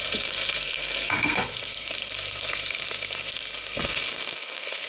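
Ghee and olive oil sizzling and crackling with ginger, garlic and cumin seeds in a steel pressure cooker. Frozen vegetables are dropped in by hand: a sharp knock about a second in, the loudest moment, and another near four seconds.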